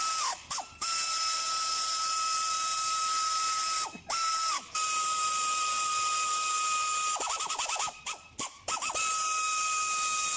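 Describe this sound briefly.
Pneumatic ratchet running on bolts on an engine's valve cover.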